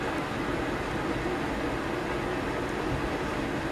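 Steady low hum and hiss of background room noise, even throughout, with no distinct clicks or other events.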